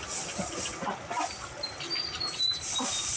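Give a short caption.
Dry straw rustling and crackling as it is lifted and heaped by hand.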